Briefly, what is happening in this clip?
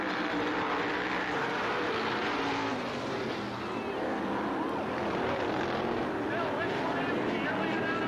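A pack of winged sprint cars with V8 engines racing on a dirt oval. The engine pitch rises and falls as the cars go on and off the throttle through the turns.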